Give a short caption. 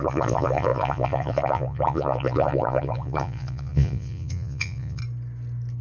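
Dish soap and water being frothed up in a ceramic coffee mug.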